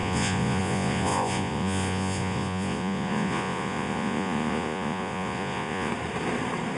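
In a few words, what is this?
traffic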